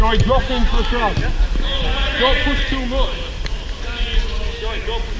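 Several men's voices talking and calling at a distance, overlapping through the whole stretch, with a single sharp knock right at the start.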